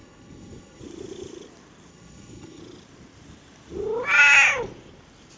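Stray cat purring on a lap, then giving one drawn-out meow about three and a half seconds in that rises and then falls in pitch.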